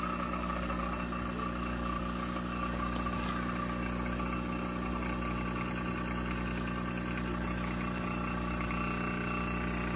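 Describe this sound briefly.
De'Longhi Stilosa espresso machine's vibratory pump humming steadily while a shot of espresso pours into the cup.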